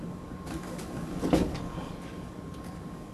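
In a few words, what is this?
cookware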